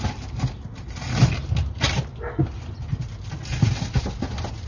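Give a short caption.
Reflective bubble-foil insulation being handled and pressed against a van's sheet-metal wall, with irregular crinkles, pats and knocks.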